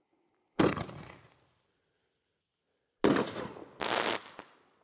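Consumer canister firework shell fired from a mortar tube: a sharp launch bang about a second in, then about two and a half seconds later the report of the shell breaking in the air, followed by a short second burst of noise as the stars spread.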